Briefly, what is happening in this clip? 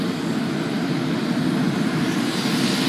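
Pilatus PC-21 trainer's PT6A turboprop engine and five-blade propeller running steadily at taxi power.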